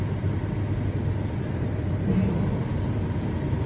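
Steady low rumbling noise with a faint, thin high-pitched whine running through it.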